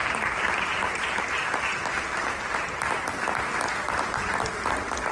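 Audience applauding. The dense clapping thins out in the second half, so that single claps stand out.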